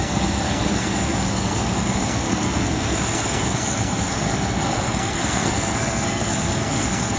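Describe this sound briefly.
Claas Lexion combine harvester driving past at close range: loud, steady engine and machinery noise.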